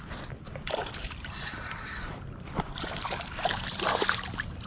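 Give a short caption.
Hooked smallmouth bass thrashing at the surface of shallow river water as it is reeled in.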